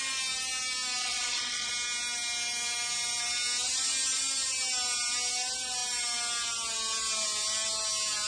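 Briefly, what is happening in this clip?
Oscillating multi-tool with a plunge-cut blade cutting into a hardwood floorboard: a loud buzzing whine whose pitch wavers as the blade loads up in the wood.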